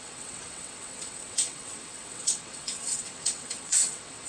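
A few light clicks and taps of a soldering iron tip being worked against component pins on a circuit board during desoldering, with one much louder click near the end.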